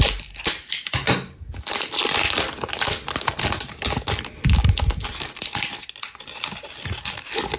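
The crimped foil wrapper of a 2024 Select Footy Stars trading-card pack being torn open along its seal and crinkled in the hands: a run of irregular crackles and rips, densest about one and a half to two and a half seconds in.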